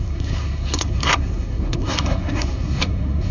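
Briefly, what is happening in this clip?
Fingernails tapping and scratching on a Nissan steering wheel's spokes and control buttons.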